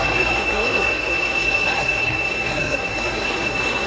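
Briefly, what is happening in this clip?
BR232 diesel locomotive with a Kolomna V16 engine accelerating past under load, hauling a train of open coal wagons. Its engine runs with a high whine that slowly rises in pitch.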